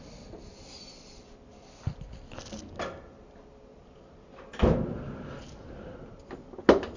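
Scattered handling knocks and a dull thump, then near the end a sharp click followed by a fast run of small ratcheting clicks as a top-loading washing machine's mechanical cycle-selector dial is turned.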